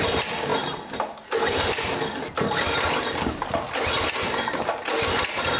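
Recoil pull starter on a go-kart's small engine, yanked several times in a row, each pull about a second of rasping cranking. The engine turns over but does not fire: a hard start in the cold.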